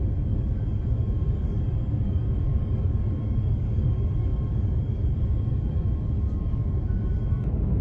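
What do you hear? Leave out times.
Airbus A350-900 cabin noise on final approach: the steady rumble of its Rolls-Royce Trent XWB engines and rushing airflow, heard from inside the cabin.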